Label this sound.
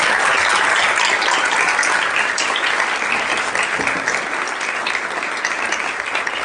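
applause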